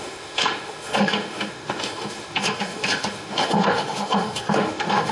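Ratchet wrench clicking in short back-and-forth strokes as a nut is run down onto a tie rod end's stud. The clicks come irregularly, about two or three a second, and grow more frequent toward the end.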